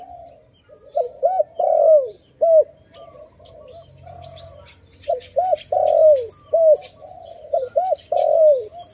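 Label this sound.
dove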